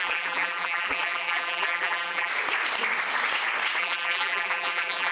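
Applause from many hands: dense, steady clapping.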